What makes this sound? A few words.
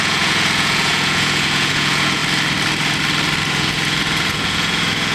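lorry engine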